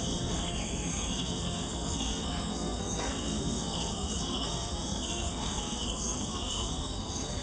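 Rural morning ambience: a steady high insect drone with small chirps repeating about twice a second, over a low rumble.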